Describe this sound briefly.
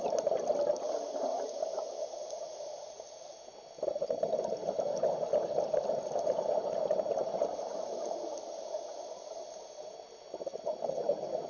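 Scuba regulator exhaust bubbles from a diver breathing underwater.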